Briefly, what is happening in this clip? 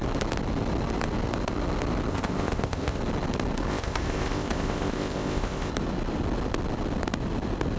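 KTM Duke 390 single-cylinder motorcycle ridden at highway speed: a steady rush of engine and wind noise.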